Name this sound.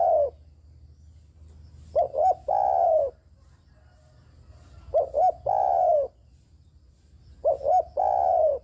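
spotted dove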